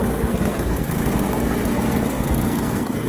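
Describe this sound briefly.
Two-stage snowblower's small gasoline engine running loudly just after being started.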